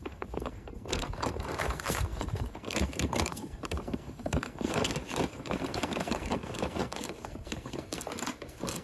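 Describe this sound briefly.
Brown paper takeout bag crinkling and rustling in irregular crackles as it is gripped and its top folded over by hand.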